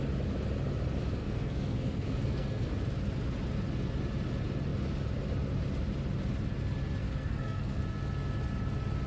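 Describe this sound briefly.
Helicopter rotor and engine noise heard from inside the cabin.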